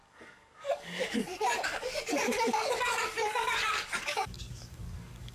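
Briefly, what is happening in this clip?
People laughing.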